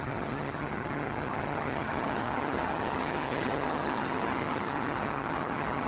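Steady road traffic noise from cars passing on a multi-lane street, a rushing tyre-and-engine sound that swells about halfway through as a car drives past close by.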